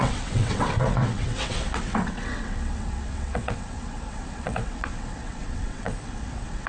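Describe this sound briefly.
Computer mouse clicking.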